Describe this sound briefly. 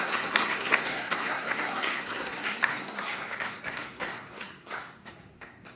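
Audience applauding.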